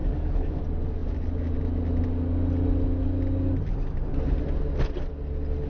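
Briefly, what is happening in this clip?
Nissan Skyline GT-R (R33)'s twin-turbo RB26 straight-six running steadily on the road, heard from inside the cabin as a low drone, its exhaust made gentler by an inner silencer.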